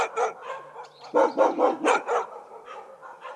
along a rural dirt road groups of dogs mark the entrance to each farm house, and bark vigorously at any wanderer walking the snow covered track to the small temple at the base of the hill. Though they make such noise, when I approached some of the dogs they were keen for some affection. Sony PCM-10.